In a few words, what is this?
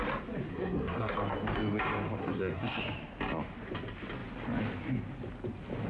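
voice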